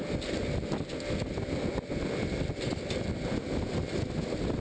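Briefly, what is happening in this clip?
Outboard motor running steadily, pushing a small aluminium skiff along at a constant speed, with a dense low rumble under its engine note.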